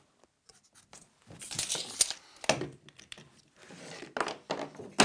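Tools being handled on a cement board laid on the floor: short scrapes and rustles with a few light knocks, coming in separate bursts after a quiet start, the loudest near the end.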